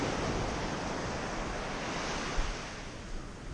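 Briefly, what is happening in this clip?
Ocean surf breaking and washing up a sand beach, a steady rushing wash, with wind buffeting the microphone.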